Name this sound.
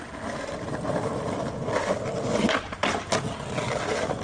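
skateboard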